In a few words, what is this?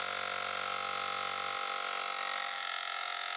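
tyre inflator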